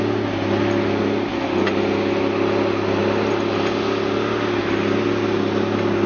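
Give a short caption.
John Deere 540G-III cable skidder's diesel engine running steadily under load as the machine drives through snow.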